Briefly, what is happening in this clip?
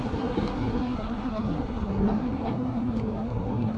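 Honda Civic sedan's four-cylinder engine heard from inside the cabin, pulling hard at high revs around a track. Its pitch holds steady for long stretches and drops and climbs again a few times as the driver shifts and brakes.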